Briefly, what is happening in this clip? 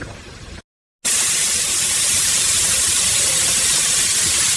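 Cinnamon-sugared pineapple rings sizzling on a hot ridged grill pan as they char.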